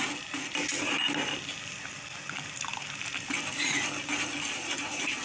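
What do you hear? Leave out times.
A metal spoon stirring thick custard in a metal cooking pot, scraping and clinking against the pot's sides and bottom.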